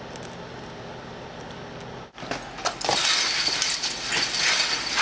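A steady hiss, cut off suddenly a little over one and a half seconds in. Then louder rough noise with scattered knocks and scuffing from two people fighting hand to hand.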